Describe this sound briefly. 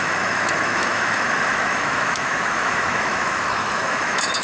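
Integrated gas canister stove burning at full flame, a steady loud hiss under a pot of heating water.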